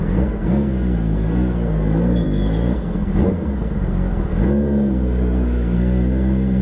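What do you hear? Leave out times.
Kawasaki ZX-10R inline-four superbike engine under way, with its revs rising and falling.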